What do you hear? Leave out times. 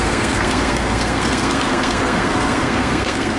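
Hot oil sizzling steadily as battered pieces deep-fry in a stainless wok.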